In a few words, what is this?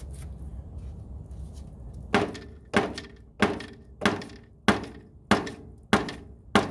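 mallet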